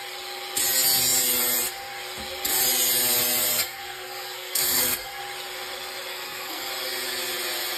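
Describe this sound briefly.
Cordless angle grinder running with a steady whine while its disc grinds into a white plastic boiler flue pipe.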